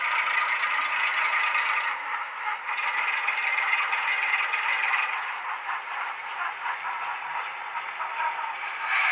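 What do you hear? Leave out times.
Digitally reproduced British Rail Class 08 shunter diesel engine (English Electric six-cylinder) running under power from a DCC sound decoder through a small model speaker, its note changing several times as the locomotive pulls away with its wagons, with some clattering and rattling.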